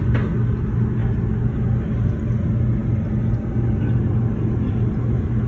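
A steady low hum and rumble of machinery, unchanging throughout.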